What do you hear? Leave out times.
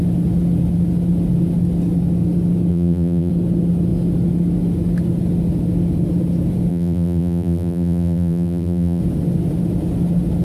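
Steady in-cabin drone of a Boeing 737-700 in flight, its CFM56-7B turbofan engines and the airflow making a loud, even rumble with a constant low hum.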